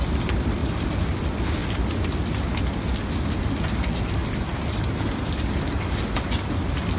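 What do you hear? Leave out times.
Steady patter of icy precipitation falling on dead leaves, wood and ground, made up of many small ticks.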